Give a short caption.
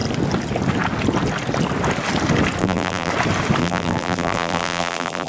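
Marmot Cave Geyser's hot spring pool pulsing and splashing at full pool.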